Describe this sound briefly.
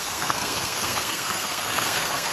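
Cross-country skis gliding in groomed snow tracks: a steady hissing swish of ski bases on snow, swelling a little from time to time.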